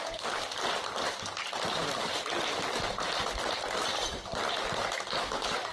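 Scattered, uneven clapping from a crowd, with indistinct background chatter.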